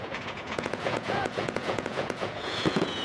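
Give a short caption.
Fireworks going off.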